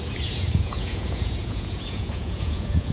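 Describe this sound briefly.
Small birds chirping over and over in short, quick notes, above a steady low hum of distant city noise.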